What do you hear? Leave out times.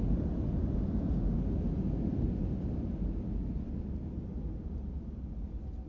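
Boeing 737-800 landing, heard from inside the cabin.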